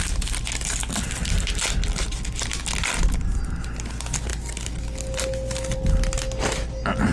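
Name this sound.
card pack wrapper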